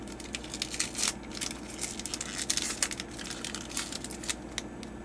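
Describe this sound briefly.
Magic.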